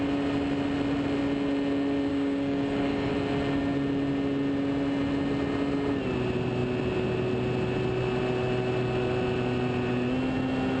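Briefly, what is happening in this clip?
Radio-controlled scale de Havilland Tiger Moth model's motor and propeller running in flight, heard from on board as a steady pitched hum.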